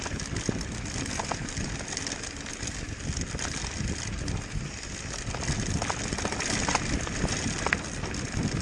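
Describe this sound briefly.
Mountain bike rolling fast down a rocky dirt trail: tyres crunching over loose stones and the bike rattling with scattered small knocks, under a steady rumble of wind on the camera's microphone.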